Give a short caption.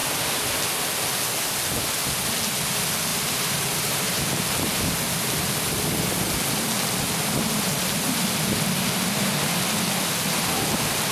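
Heavy downpour in strong wind: a steady, loud hiss of rain.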